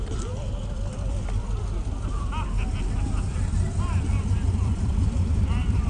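Low, steady rumble of car engines rolling past at low speed. It grows louder toward the end as a Corvette draws close, with scattered crowd voices over it.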